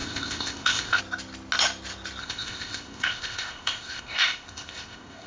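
Chef's knife striking a wooden cutting board while dicing onion: about half a dozen sharp, irregularly spaced knocks, the loudest about half a second in and about two-thirds of the way through, tailing off to lighter taps near the end.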